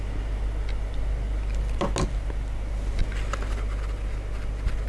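Two sharp clicks close together about one and a half seconds in, from a plastic liquid-glue bottle being handled and set down on the craft mat, with a few faint ticks of hands working on paper card, over a steady low hum.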